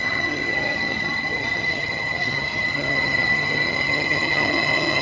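SBB Stadler FLIRT electric multiple unit pulling away from the platform. A steady high electric whine from its traction equipment runs throughout, and a lower tone rises in pitch as the train gathers speed, growing louder toward the end.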